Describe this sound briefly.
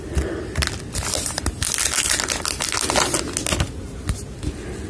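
A 2019-20 O-Pee-Chee hockey card pack's wrapper being torn open and crinkled by hand, in three bouts of crackling.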